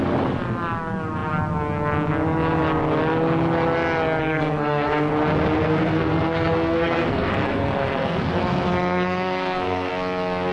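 Propeller aircraft engines droning, their pitch rising at first, then slowly falling and settling to a steady drone.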